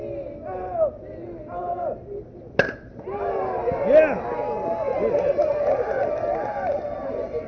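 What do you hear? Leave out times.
Youth players and spectators chanting and yelling in a repeating cadence.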